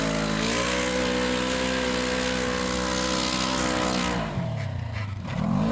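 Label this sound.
UTV engine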